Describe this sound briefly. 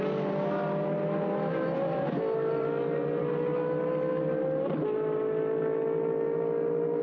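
A pack of Abarth 500 race cars with small four-cylinder engines accelerating hard.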